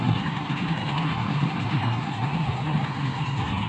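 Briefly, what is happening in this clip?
Kubota MU 5501 four-cylinder diesel tractor working under load, driving a paddy straw cutter through rice stubble. A steady low engine drone runs under a busier, higher whirring whose pitch sags and rises slightly.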